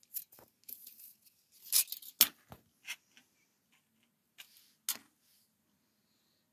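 Handling noises: a scattered series of light clicks, taps and rustles, the loudest about two seconds in.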